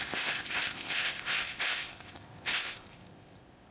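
Dry rolled oats shaken out in a run of pours into a plastic bowl: a rustling hiss that comes in pulses about three a second, stops a little after two seconds, and gives one last short pour near three seconds.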